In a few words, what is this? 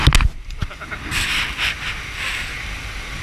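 camera handling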